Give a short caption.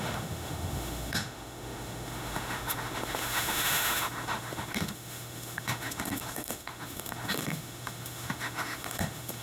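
A Pomeranian gnawing on an orange toy bone: irregular sharp clicks and knocks of teeth and paws on the toy, with stretches of the dog's breathing.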